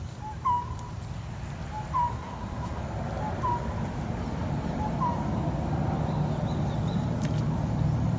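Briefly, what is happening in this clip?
Water sloshing and splashing as legs wade through a shallow muddy pond.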